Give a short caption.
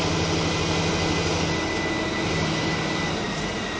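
A 1996 Nova Bus RTS transit bus's diesel engine and drivetrain, heard from inside the passenger cabin.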